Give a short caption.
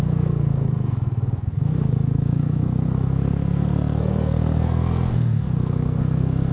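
Bajaj Boxer's single-cylinder four-stroke engine running under way, its revs climbing in long rising sweeps and dropping back sharply several times.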